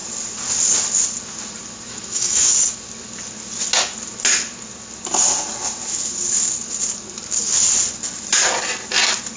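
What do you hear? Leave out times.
A metal spoon knocking, clinking and scraping against a metal cooking pot as rice is stirred into boiling broth.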